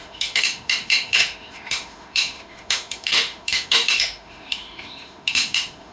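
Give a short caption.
Metal spoon stirring chopped fruit into yogurt and cream in a glass dish: a quick, irregular run of clinks and scrapes of the spoon against the glass.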